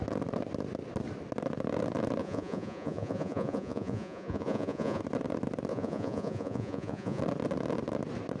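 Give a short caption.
Professional fireworks display: a dense barrage of aerial shells bursting one after another, with thick crackling and bangs.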